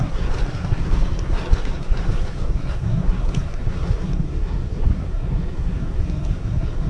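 Cabin noise of an Airbus A340-300 taxiing, its CFM56 engines at idle: a steady low rumble with a constant hum. Faint light ticking over the first half.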